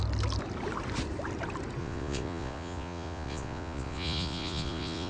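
River current flowing and lapping around a wading angler, close to the microphone, with a few faint clicks. About four seconds in, a thin steady hiss joins.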